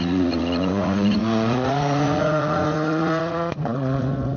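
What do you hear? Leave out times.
Ford Fiesta rally car engine revving hard, its pitch climbing and dropping again and again with gear changes and lifts, and wavering in places. The sound changes abruptly a few times.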